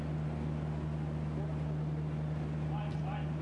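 A steady low mechanical hum runs throughout. About two and a half seconds in, a player gives a short call and there is a faint knock, likely a ball being kicked.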